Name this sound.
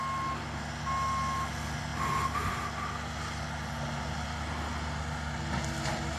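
excavator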